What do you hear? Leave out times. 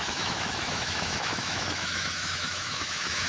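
Longtail boat's engine running steadily under a loud wind and water hiss.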